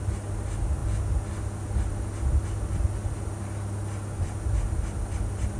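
Marker tip scratching on paper in short, irregular colouring strokes, a couple a second, over a steady low hum.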